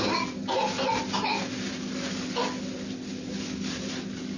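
A few brief vocal sounds from a person, clustered in the first second and a half with one more a little later, over a steady low hum.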